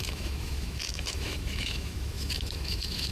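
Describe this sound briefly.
Wooden digging stick scraping and prodding into dry, stony soil.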